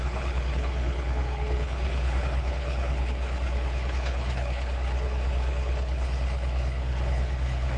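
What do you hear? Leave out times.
Ride-on double-drum asphalt roller running with a steady, deep drone while it compacts a fresh asphalt patch.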